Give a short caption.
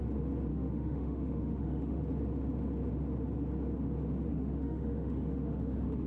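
Jet airliner cabin noise in cruise: the steady, low, even rush of the engines and airflow heard inside the cabin by the window.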